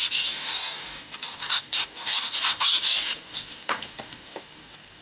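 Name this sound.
paper rubbing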